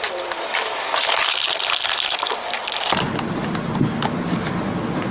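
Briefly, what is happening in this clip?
Plastic snack bag and its foil card packet crinkling and tearing as they are opened by hand, in irregular bursts with small handling clicks between.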